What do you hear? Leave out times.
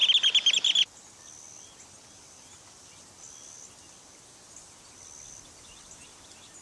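Goats and sheep bleating.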